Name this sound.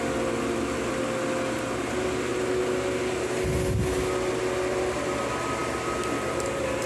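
lock pick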